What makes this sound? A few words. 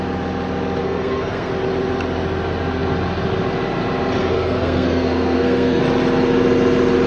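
material handler engine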